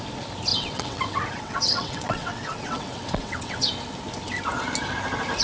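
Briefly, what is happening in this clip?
Chickens calling.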